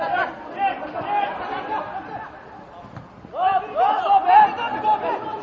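Several voices shouting on a football pitch, overlapping, in two spells: at the start and again from about three and a half seconds in.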